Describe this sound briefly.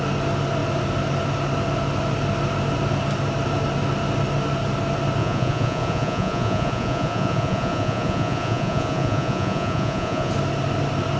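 Steady mechanical hum with a few fixed tones, like a motor or appliance running.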